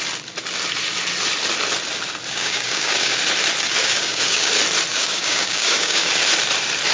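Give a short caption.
Tissue paper crackling and rustling as hands unfold and crumple it.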